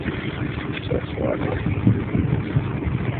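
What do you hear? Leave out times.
Steady low rumble with scattered faint clicks and rustling.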